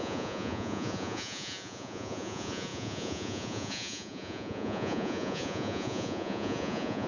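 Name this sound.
freight train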